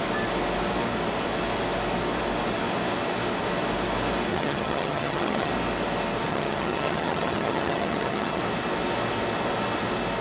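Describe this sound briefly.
PVC shrink film blowing machine running: a steady whir of its air blowers and motors, with a few constant hum tones over it.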